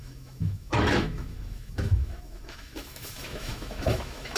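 A few separate knocks and clunks of kitchen objects being handled and set down, the loudest about a second in and again near the end. Near the end a plastic milk bottle is brought to the table and its cap worked open.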